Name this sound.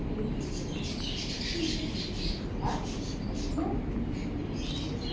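small animal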